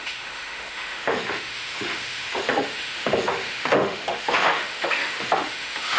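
Footsteps coming down a wooden staircase: an irregular series of hollow knocks starting about half a second in, roughly two a second.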